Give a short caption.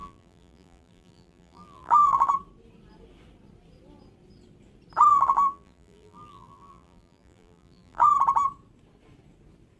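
Zebra dove (local perkutut) calling.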